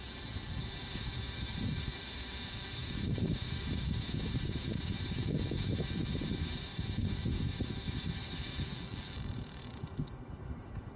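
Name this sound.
spark plug tester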